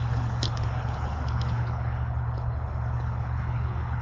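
Open-air ambience over a sports field: a steady low rumble with a faint even hiss, and one sharp short tap about half a second in.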